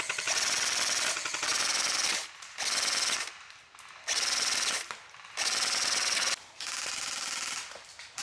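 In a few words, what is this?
airsoft rifle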